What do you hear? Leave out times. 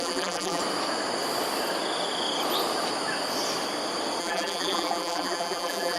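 Steady insect chorus, crickets making a continuous high-pitched drone.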